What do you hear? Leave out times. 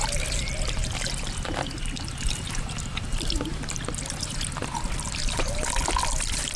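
A thin stream of water trickling and splattering onto a gutted stingray as it is rinsed, with small wet clicks from its innards being handled.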